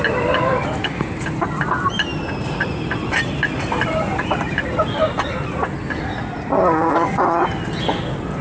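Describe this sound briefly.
Desi Golden Misri hens clucking in short, repeated calls as they feed.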